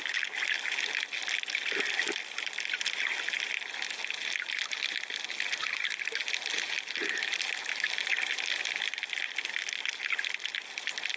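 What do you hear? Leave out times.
Underwater coral-reef ambience: a dense, steady crackle of countless tiny snaps, as from snapping shrimp. A few faint, short, lower knocks come through it.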